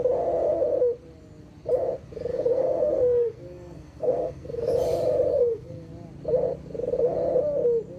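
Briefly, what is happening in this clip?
White ringneck dove (Barbary dove) cooing.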